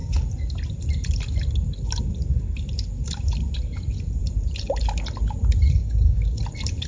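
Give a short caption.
Water from a small solar-powered fountain pump splashing and dripping into a shallow pool: a continuous patter of irregular small splashes over a low steady rumble.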